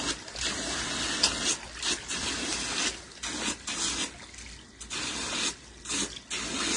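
Water running from a garden hose and splashing, the rush dropping away briefly several times.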